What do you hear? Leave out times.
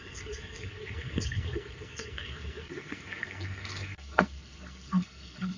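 Insects chirring over faintly running stream water, with a few high ticks.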